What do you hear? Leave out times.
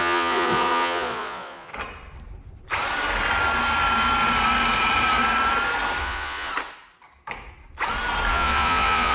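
Electric hand planer cutting spruce framing timber in two long passes.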